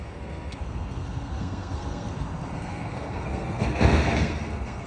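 Steady low rumble of road traffic going by, with a brief louder rush of noise about four seconds in.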